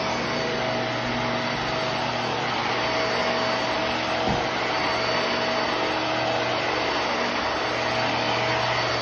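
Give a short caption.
Hart Pet Grade upright vacuum cleaner running steadily while pushed over carpet, an even motor hum at constant pitch.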